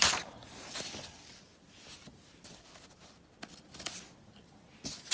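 Pages of an old comic magazine being turned and smoothed by hand: a sharp paper rustle about a quarter second in, followed by softer brushing and rustling of paper, with another rustle near the end.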